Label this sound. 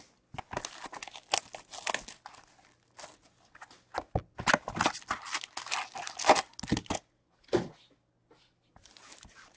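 card pack wrapper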